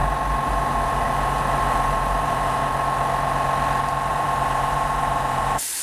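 Small electric air compressor running with a steady hum, then cutting out abruptly near the end with a short hiss.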